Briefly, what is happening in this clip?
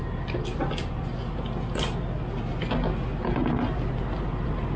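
A long cardboard box being handled and set down on a tiled floor.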